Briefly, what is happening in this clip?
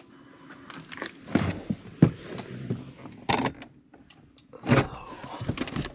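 Rustling, clicks and knocks from someone moving about and handling things inside a pickup truck's cab, with a few sharper knocks.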